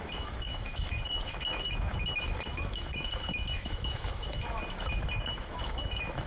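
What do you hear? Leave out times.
A small bell jingling in short, irregular rings that keep the same pitch, over a rough low rumble from the bike rolling along the dirt trail.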